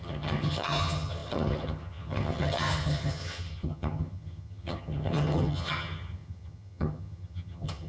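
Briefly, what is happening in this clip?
Hand deburring tool scraping the edges of drilled rivet holes in thin aluminium aircraft skin.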